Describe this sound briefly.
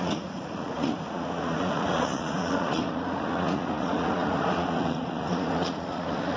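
Freight train rolling slowly past in reverse, its wheels clacking and rattling over the rails.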